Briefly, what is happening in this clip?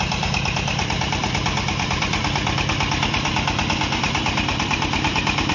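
Engine of a small portable water well drilling rig running steadily with an even, rapid beat, driving the rig as it drills.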